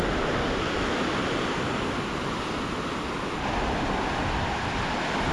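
Ocean surf breaking and washing over a shallow beach in a steady rush, with wind rumbling on the microphone.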